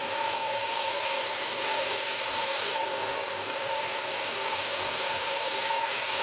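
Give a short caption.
Car engine idling steadily with a constant whine, while a stream of green coolant pours out of a flush hose hung off the radiator and splashes below.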